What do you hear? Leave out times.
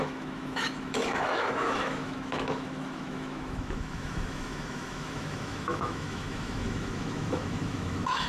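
Flat metal spatula stirring and scraping a thick curry frying in a pan.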